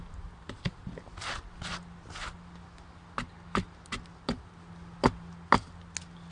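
Hand axe chopping into the side of a rotten pine log: a series of irregular, sharp chops, the loudest two coming close together about five and a half seconds in.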